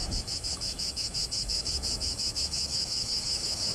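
An insect chirping in a fast, even pulse of about eight short, high-pitched chirps a second.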